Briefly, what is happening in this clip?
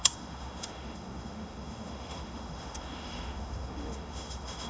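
Small handling sounds, faint clicks and rubbing, as an oil filter housing cap is wiped with a cloth and its gasket is swapped.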